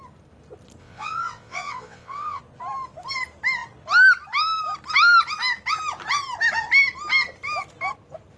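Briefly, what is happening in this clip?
A litter of German Shepherd puppies crying together.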